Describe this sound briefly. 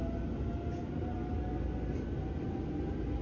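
Inside a KRL commuter electric train running along the track, a steady, heavy rumble of the carriage.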